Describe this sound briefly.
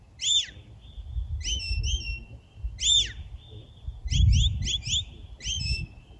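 A shepherd's whistle giving a rapid series of commands to a working sheepdog: short, sharp notes that rise and fall, some in quick pairs or triplets, with a few held notes in between.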